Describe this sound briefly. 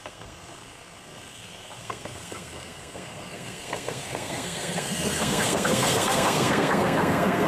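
A steam-hauled train led by LSWR O2 class tank engine No. 24 Calbourne approaches and passes close by with its vintage carriages. The sound builds to a loud rush of wheels on rail, with clicks over the rail joints.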